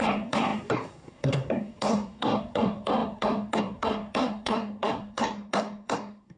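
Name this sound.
lathe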